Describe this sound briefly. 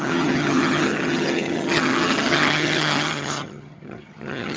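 Dirt bike engines revving hard on a motocross track, the pitch climbing and falling over and over as the riders open and shut the throttle through turns and jumps, with a few brief dips where the engine note drops away.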